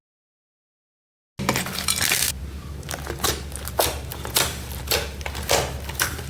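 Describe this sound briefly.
Hands squishing and stretching thick slime mixed with beads and sequins: sticky crackling and popping clicks.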